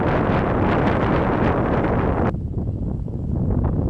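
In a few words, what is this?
wind noise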